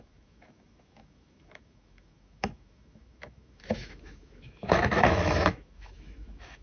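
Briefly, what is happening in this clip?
Hand embroidery.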